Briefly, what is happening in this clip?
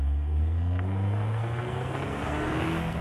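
Toyota RAV4 TRD accelerating past on a gravel road, its engine note rising in pitch as it speeds up.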